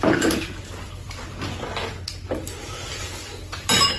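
Chopsticks and spoons tapping and clinking against porcelain bowls and plates while people eat: scattered light clicks, with a louder clatter near the end.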